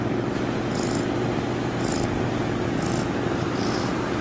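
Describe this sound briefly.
Sleeping kitten purring: a steady low rumble, easily taken for snoring.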